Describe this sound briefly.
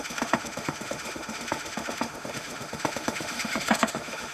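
Metal spoon clicking rapidly and irregularly against a ceramic bowl while instant coffee, sugar and water are hand-beaten into dalgona foam.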